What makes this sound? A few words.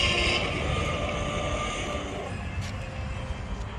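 train horn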